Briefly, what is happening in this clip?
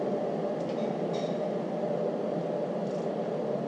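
Steady background hum with a faint tone in it, broken by sharp metallic clicks from a wrench on the camshaft thrust plate bolts.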